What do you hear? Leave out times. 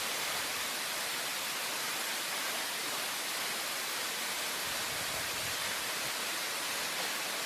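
Ashgill Force, a tall waterfall falling onto rocks and a pool: a loud, steady rush of falling water, with a few brief low rumbles underneath.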